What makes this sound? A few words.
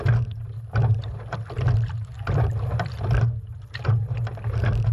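rhythmic strokes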